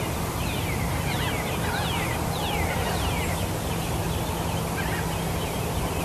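Songbirds chirping: a run of quick, high notes that each slide downward, thickest in the first few seconds, over a steady low background rumble.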